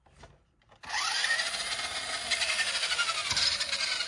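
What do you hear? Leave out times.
Remote-control Lightning McQueen jumbo monster truck's electric drive motor whining in spurts, its pitch rising and falling as it speeds up and slows.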